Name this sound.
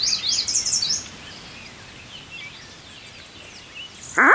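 turkey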